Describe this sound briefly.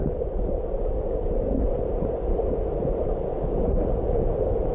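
Muffled rushing and knocking of stream water heard through an underwater camera housing, mostly a low rumble with small bumps throughout.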